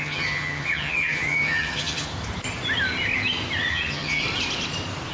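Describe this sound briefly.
Small songbirds chirping and twittering, many short, quick calls overlapping without pause.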